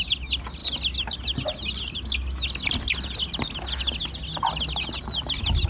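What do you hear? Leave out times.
A flock of young chickens peeping without a break: a dense stream of short, high, falling peeps, many at once, with scattered light taps and clicks among them.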